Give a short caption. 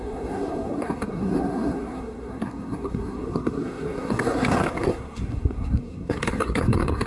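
Skateboard wheels rolling over a concrete bowl, a low rough rumble.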